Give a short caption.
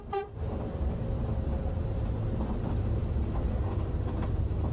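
Steady low rumble of a Mercedes-Benz OH 1521 bus's diesel engine and road noise while riding.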